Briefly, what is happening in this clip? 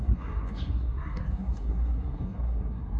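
Kea calling.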